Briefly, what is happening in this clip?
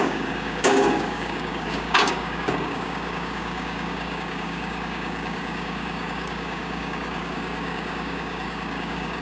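Diesel engine of a 1986 Peterbilt 310 Amrep Octo front-load garbage truck running steadily while its hydraulic arms lift a dumpster over the cab.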